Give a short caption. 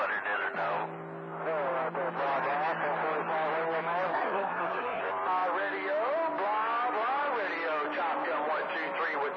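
CB radio receiving channel 28 skip: static with garbled distant voices buried in it. Several steady whistle tones of different pitch come and go from overlapping carriers.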